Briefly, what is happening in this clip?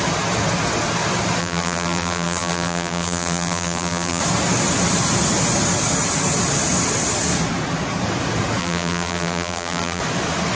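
Working sawmill running steadily and loudly.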